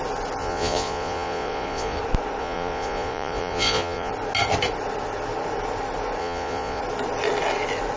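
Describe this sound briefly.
A cooking spoon knocking and scraping against a nonstick pan while chicken and potato pieces are stirred in boiling water: scattered sharp clinks.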